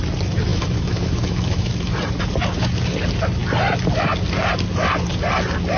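Muscovy ducks feeding, giving a run of short, evenly repeated calls, about two to three a second, that begin about one and a half seconds in and grow louder over the second half.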